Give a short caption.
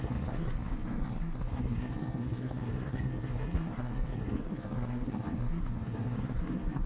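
Dirt bike engine running while riding a trail.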